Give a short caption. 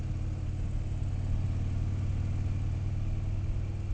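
Touring motorcycle engine running steadily at road speed with a low exhaust note.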